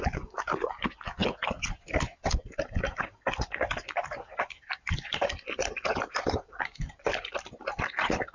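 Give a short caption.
A dog chewing food: a quick, irregular run of wet smacks and clicks that hardly pauses.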